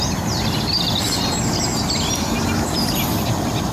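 Small birds chirping and singing in quick high notes over a faint steady outdoor background hiss.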